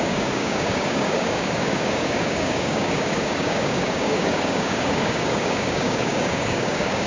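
River water rushing steadily, a constant even roar of fast-flowing water.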